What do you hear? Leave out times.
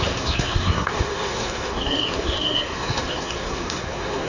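Forest birds chirping in repeated runs of quick, high calls, several bouts in all. A few sharp clicks and knocks stand out.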